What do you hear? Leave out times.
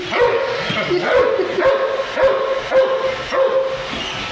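German shorthaired pointer whining and yipping in high, drawn-out tones, over the whirring and clicking of a running iRobot Roomba robot vacuum.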